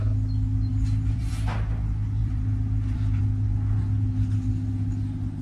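Steady low electrical hum, with a few faint, brief scratches of a pencil drawn along a yardstick across a wooden board.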